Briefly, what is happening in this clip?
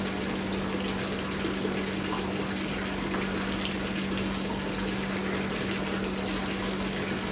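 Thin stream of water pouring into a portable vinyl frame pool, splashing steadily onto the shallow water at the bottom as the pool fills. A steady low hum runs underneath.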